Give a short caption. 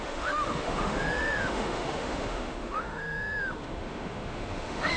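Ocean surf.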